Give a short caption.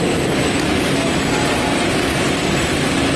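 Steady mechanical hum and noise of running machinery, with a few faint light clicks from handling metal parts.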